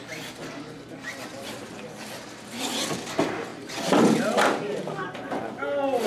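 Indistinct voices over a steady hiss, with a sharp knock a little after four and a half seconds in.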